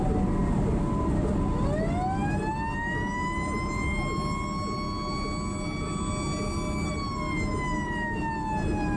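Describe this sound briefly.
Fire engine siren wailing.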